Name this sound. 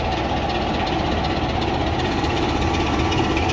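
diesel train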